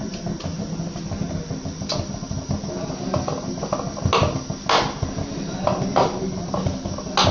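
A spoon working through thick gram-flour batter in a bowl, with about five sharp clicks of the spoon against the bowl, the loudest a little past the middle.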